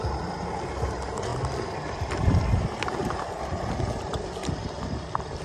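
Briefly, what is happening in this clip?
ZP1007 RC off-road car driving over loose gravel, its electric drivetrain whirring while stones click and crunch under the tyres.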